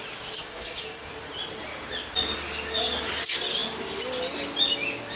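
Caged budgerigars chirping faintly and sparsely, with one sharper chirp a little past halfway.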